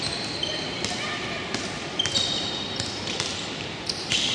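Basketball game in a gym: a ball bouncing on the court, short high sneaker squeaks, and indistinct voices of players and spectators.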